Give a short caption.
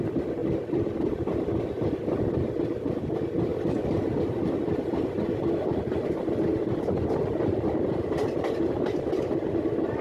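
Train ride heard from on board an LHB passenger coach: steady wheel-on-rail rumble with fast clickety-clack as the train picks up speed out of a station.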